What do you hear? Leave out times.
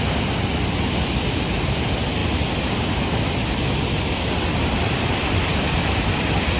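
Waterfall: a steady, loud rush of falling water.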